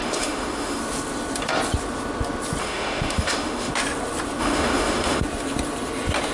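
Scattered soft taps and clicks of cookie dough being patted flat between the hands and set down on a metal baking sheet, over a faint steady hum. The sharpest click comes about one and a half seconds in.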